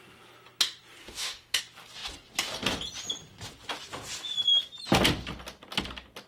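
A run of footsteps and knocking thumps, with a short squeak about four seconds in and the heaviest thuds just after it, as someone goes out through a wooden door.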